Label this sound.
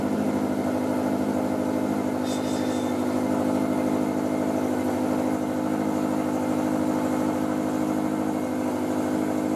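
car engine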